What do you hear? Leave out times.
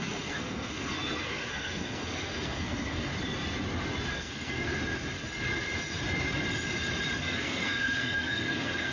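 Long freight train of boxcars and hopper wagons rolling past, a continuous rumble of steel wheels on rail with scattered clicks.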